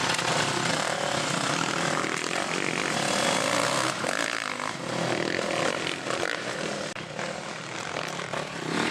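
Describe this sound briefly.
Four-stroke 450 motocross bikes, a Husqvarna TC 450 and a TM Racing 450 MX-F, ridden hard around a dirt track. The engine note keeps rising and falling with the throttle as they climb, jump and land.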